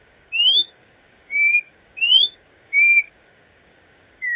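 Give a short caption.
João-pinto (orange-backed troupial) singing.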